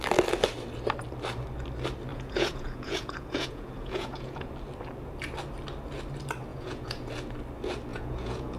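Crisp crunch of a bite taken from a raw orange pepper just after the start, then chewing with scattered crunches.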